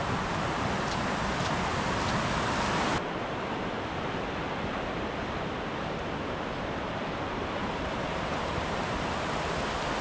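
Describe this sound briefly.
Fast-flowing river in full spate rushing steadily.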